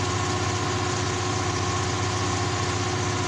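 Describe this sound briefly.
Engine of a truck-mounted crane running steadily at a constant idle, with no change in speed.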